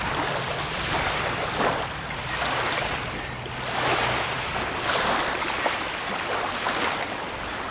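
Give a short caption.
Small lake waves lapping at the shore.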